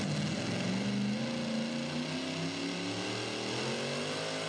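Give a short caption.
Pro mod pulling tractor's engine revving in rough, choppy bursts while hooked to the sled.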